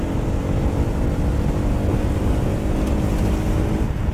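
Bajaj Pulsar NS200 single-cylinder engine running at a steady speed under way, over heavy wind rumble on the microphone; the engine note drops away about four seconds in.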